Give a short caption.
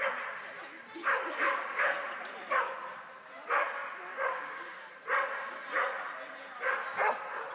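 A dog barking over and over in runs of sharp barks, with short pauses between the runs.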